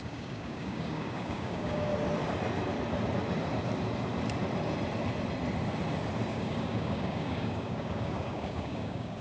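A train passing: a steady rumble that swells over the first couple of seconds, holds, and fades near the end.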